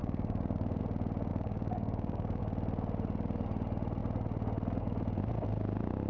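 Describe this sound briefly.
Motorcycle engine running while riding on a rough road.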